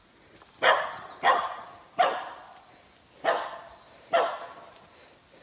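A dog barking five times, three barks close together and then two more.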